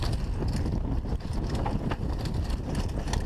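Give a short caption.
Mountain bike ridden fast down a rough dirt singletrack: a steady rush of wind on the microphone over the constant rattle and clatter of the bike's chain and frame and the tyres on dirt and stones.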